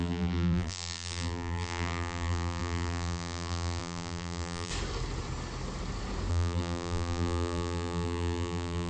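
Garbage truck's air brakes releasing with a loud hiss about half a second in and a short one later, over the steady low rumble of its diesel engine as it pulls away. A falling whine fades out just before the first hiss.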